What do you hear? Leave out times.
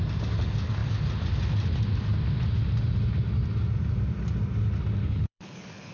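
Airliner cabin noise on landing.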